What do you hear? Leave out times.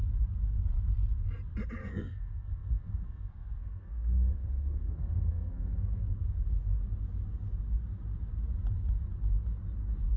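Steady low rumble of a car driving, heard from inside the cabin: engine and tyre-on-road noise.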